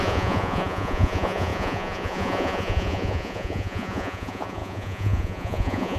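Small waves washing on the shore with wind buffeting the microphone, a steady rushing noise with uneven low rumble.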